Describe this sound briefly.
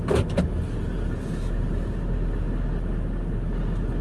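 Chevy 3500HD pickup's engine running steadily as the truck backs slowly toward a fifth-wheel trailer, heard as a muffled low rumble from inside the cab.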